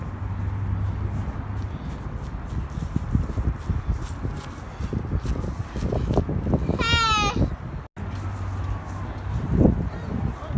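A small child's voice: a high, wavering squeal about six and a half seconds in, and more voice sounds near the end, over a steady low outdoor rumble.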